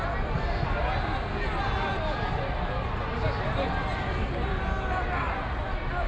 行政院, Taiwan - occupied the Executive Yuan
University students occupied the Executive Yuan
Binaural recordings
Taipei City, Taiwan, 23 March 2014